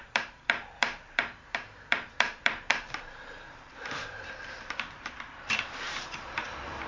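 Skil cordless track saw rocked side to side on its aluminium guide rail, its base knocking against the rail with a click about four times a second: the sideways play in the saw-to-rail fit. From about three and a half seconds in, the clicks give way to a rubbing, scraping noise as the saw is shifted on the rail.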